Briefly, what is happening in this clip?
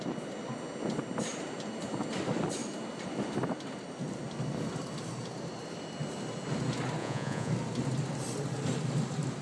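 New York City subway train running through a tunnel and along a station platform: a steady loud rumble of steel wheels on rail.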